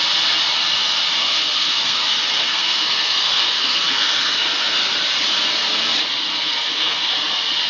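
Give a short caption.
Sawmill band saw running and cutting through rain tree wood, a loud, steady hissing machine noise.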